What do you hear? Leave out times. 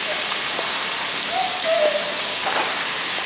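Steady, high-pitched drone of a summer cicada chorus, with faint distant voices and a few soft ticks.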